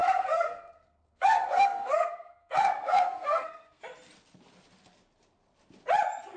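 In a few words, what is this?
dog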